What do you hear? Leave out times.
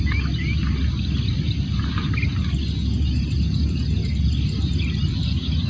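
Steady low outdoor rumble.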